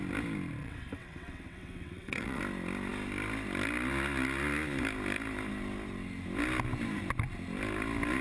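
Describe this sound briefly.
Sport ATV engine running hard along a dirt trail, its pitch rising and falling as the throttle is worked.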